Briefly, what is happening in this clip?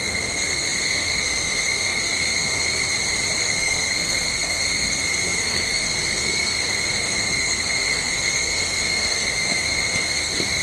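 Steady night insect chorus: a continuous high trill with overtones that does not change.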